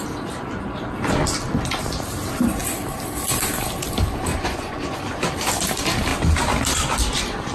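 Scattered light taps, thumps and rustles as a cat scrambles on a wooden floor and paws at a small Christmas tree hung with ornaments. The taps come thicker about two-thirds of the way through.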